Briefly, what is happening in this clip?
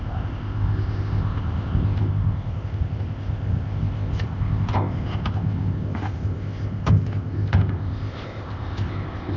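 Scattered knocks, clicks and scrapes of a replacement A/C condenser and the plastic parts around it being handled and worked into place in a truck's front end, over a steady low rumble.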